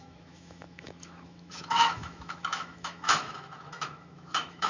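A run of short knocks and clatters, about half a dozen in the second half, from objects being handled; a faint steady hum runs underneath.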